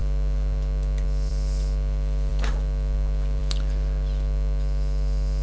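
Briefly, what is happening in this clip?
Steady low mains hum, with a few faint clicks.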